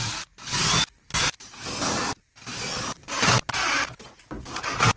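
Cordless drill boring pilot holes through a 2x4 wooden board, the bit grinding through the wood in a series of short runs that start and stop abruptly.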